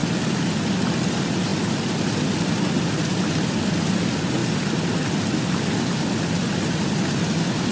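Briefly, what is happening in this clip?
Steady, unbroken rushing noise, heaviest in the low-middle range, with no change in level or pitch.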